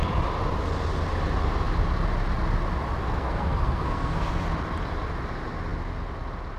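BMW F650 motorcycle engine idling steadily while the bike stands, fading out near the end.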